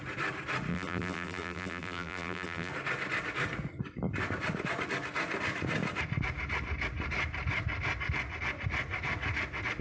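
Peeled carrots grated by hand on a stainless-steel box grater standing in a steel bowl: a steady rasping rhythm of several strokes a second, with a brief pause about halfway through.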